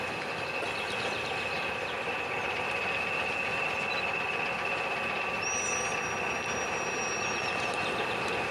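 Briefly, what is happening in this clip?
Diesel locomotive hauling coaches, running slowly and drawing nearer from a distance, with a steady high-pitched whistle over a low rumble.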